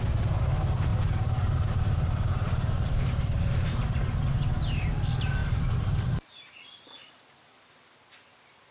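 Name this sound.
birds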